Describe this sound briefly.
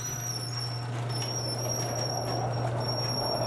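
Sectional garage door opening on an electric opener: a steady motor hum with the door's rolling rumble, and thin high squeals from the rollers and hinges coming and going.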